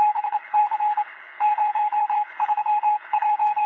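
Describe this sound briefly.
Morse code: one steady beep tone keyed on and off in short and long beeps, with a constant hiss of radio static between them, thin and narrow in sound like a radio transmission.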